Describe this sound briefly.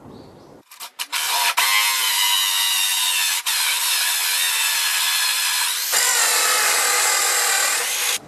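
Cordless drill turning a toothed hole saw through a wooden board.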